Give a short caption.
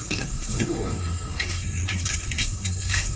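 Scattered metal clicks and clinks of hand tools on a motorcycle's rear axle and chain adjuster, with a few animal calls and a steady low hum in the background.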